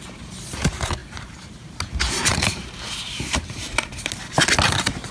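Stiff printed paper instruction cards rustling and ticking as they are handled and turned over, with the rustling getting busier about halfway through.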